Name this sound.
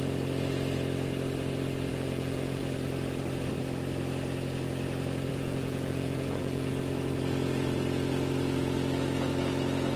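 van engine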